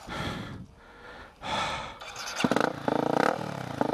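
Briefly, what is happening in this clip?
A dirt bike pulls up close.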